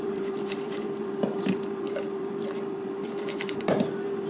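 Cosori smart air fryer running with a steady hum as it preheats. A few light knocks come from a stainless steel mixing bowl being handled, the loudest about four seconds in.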